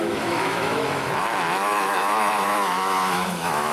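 Small single-seater race car's engine revving hard under throttle, its pitch swinging up and down from about one and a half seconds in as the car slides through loose dirt and powers back onto the track.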